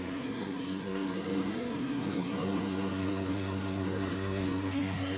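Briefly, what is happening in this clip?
Mosquito fogging machine running with a steady, loud, engine-like drone as it sprays anti-dengue smoke.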